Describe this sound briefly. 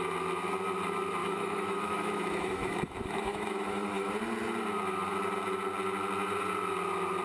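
Tricopter's motors and propellers whining steadily in flight, picked up by the onboard camera, the pitch wavering slightly with throttle.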